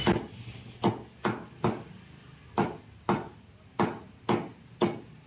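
A cleaver chopping raw chicken into pieces on a wooden log chopping block: about ten sharp, loud chops, a little under two a second, each with a short ring from the wood.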